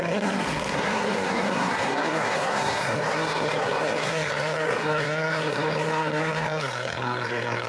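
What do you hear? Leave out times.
Lifted mud truck engines revving hard under load while churning through deep mud.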